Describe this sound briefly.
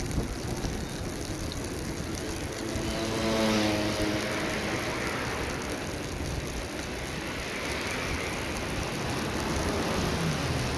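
Steady wind buffeting and road rumble on the microphone of a bicycle-mounted action camera during a street ride.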